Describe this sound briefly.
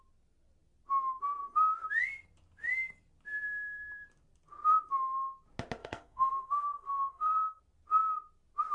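A person whistling a tune in short notes that rise and fall, with pauses between phrases. A few sharp knocks come in between.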